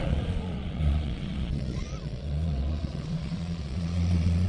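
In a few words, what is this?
vehicle engine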